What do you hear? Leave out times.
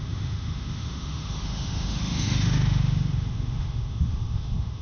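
Motor scooters passing on a road.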